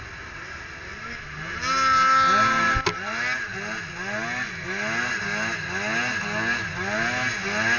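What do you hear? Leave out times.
Two-stroke snowmobile engine revved up and down over and over in short throttle blips.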